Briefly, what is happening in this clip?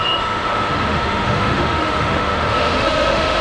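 Gillig Phantom transit bus engine running as the bus pulls away and drives off down the street, with a steady high whine over the engine noise.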